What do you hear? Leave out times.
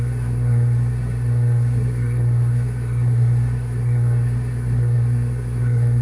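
Armstrong Air heat pump package unit running in defrost with its outdoor fan stopped.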